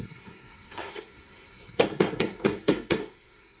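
A quick run of about six sharp clicks from a metal spoon knocking against the rim of a saucepan, after a softer knock about a second earlier.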